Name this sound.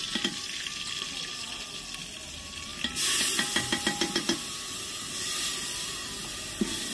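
frying food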